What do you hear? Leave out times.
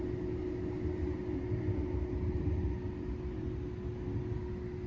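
Light rail car running at speed, heard from inside the car: a steady low rumble of wheels on track with a constant hum over it.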